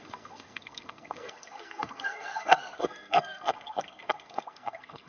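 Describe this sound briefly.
Water dripping and trickling.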